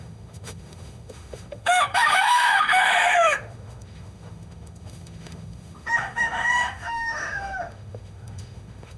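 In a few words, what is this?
rooster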